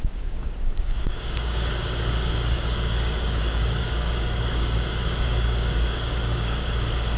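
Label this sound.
boat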